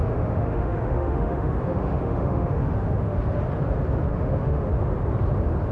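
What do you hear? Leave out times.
Boeing 777 airliner's jet engines at climb thrust just after takeoff.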